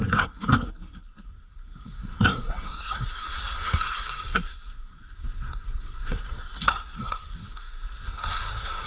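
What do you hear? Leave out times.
Sea water sloshing and splashing around a snorkeler wading in from a pebble beach.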